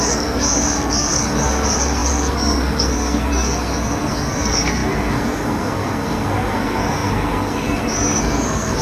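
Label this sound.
bird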